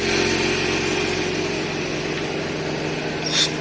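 Steady low hum of an idling vehicle engine, with a brief higher sound near the end.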